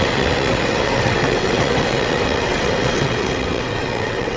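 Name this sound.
freight train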